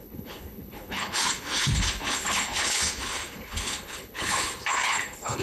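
An e-bike's saddle and battery-holding seatpost being unclamped and slid up out of the metal frame tube: metal scraping and sliding in two long pulls, with clicks and a low knock about two seconds in.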